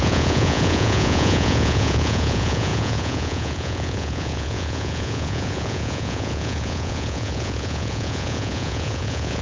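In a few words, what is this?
aircraft engine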